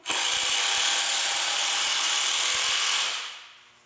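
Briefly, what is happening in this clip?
Cordless impact driver driving long wood screws into a 2x4 frame.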